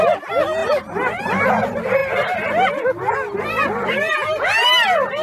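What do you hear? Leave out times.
A group of hyenas calling over one another: a dense chorus of short yelps and giggles that each rise and fall in pitch.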